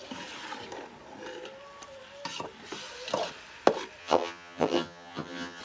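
Scraping and rubbing, then a run of sharp knocks about half a second apart in the second half.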